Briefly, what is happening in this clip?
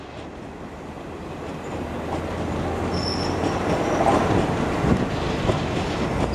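Indian Railways WDM-3A diesel locomotive hauling a passenger train past.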